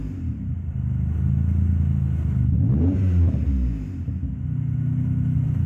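Mitsubishi 3000GT VR-4's twin-turbo V6 running through a modified exhaust with a 3" downpipe, pre-cat delete, STM resonator and Apexi N1 muffler. It settles down from a rev to idle, gets one quick blip of the throttle about two and a half seconds in, and drops back to idle.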